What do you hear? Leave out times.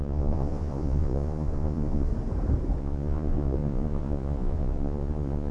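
Ocean surf meeting a lava flow, heard as a deep, steady, rumbling roar with no distinct hits.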